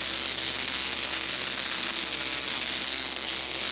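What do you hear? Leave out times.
Cessna 150M's four-cylinder Continental O-200 engine and propeller running steadily, heard from inside the cabin with a rush of air.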